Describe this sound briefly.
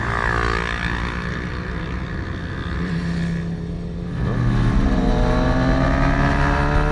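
Motorcycle engine heard from the rider's own bike, its pitch rising and falling again and again as it revs through the gears.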